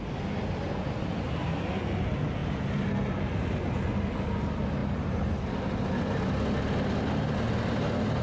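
City street traffic noise with a bus engine running close by, a steady low hum that grows slowly louder.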